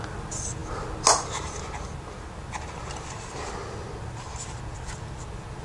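Hands turning and handling a Griffin Survivor rugged rubber-and-plastic iPod Touch case, with faint rubbing throughout. There is one sharp click about a second in and a few small clicks later.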